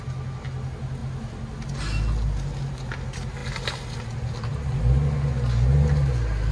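Exhaust of a 6.4-litre 392 HEMI V8 with muffler delete, rumbling at low speed while the car pulls away. About four and a half seconds in, the engine note rises and falls twice as the car accelerates and gets louder.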